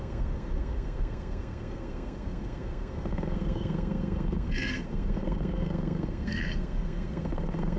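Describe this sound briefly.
Koala bellowing.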